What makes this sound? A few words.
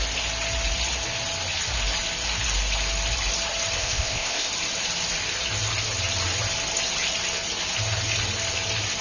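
water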